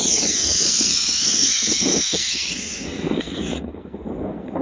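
Aerosol can of spray chalk spraying in one long hiss onto tree bark, cutting off suddenly near the end.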